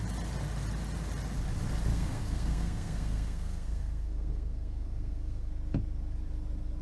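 Motorboat engine running steadily, a continuous low hum, with a hiss over it that fades away about four seconds in. One short knock comes near the end.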